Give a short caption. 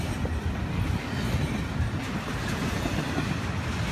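Intermodal freight train cars rolling past close by: a steady, loud noise of steel wheels running on the rails.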